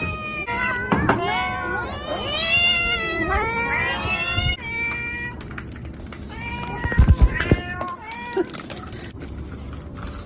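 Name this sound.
cat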